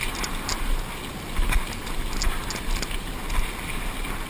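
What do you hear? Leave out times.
Fuji hardtail mountain bike rolling downhill on a dirt trail: a steady rush of tyre noise and wind buffeting on the microphone.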